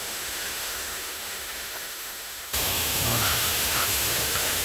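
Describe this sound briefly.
Steady rushing of water pouring over a stone check dam, an even hiss.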